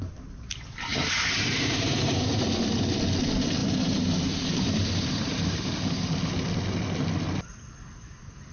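Water from a garden hose rushing into the tank of a Thetford Porta Potti 365 portable toilet, starting about a second in and cutting off sharply near the end.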